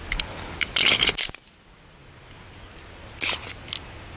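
Sharp metallic clicks of a Glock 19 pistol being handled: a quick cluster of several clicks about a second in, then two single clicks near the end.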